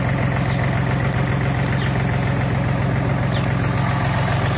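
An engine idling steadily with an even, unchanging low hum.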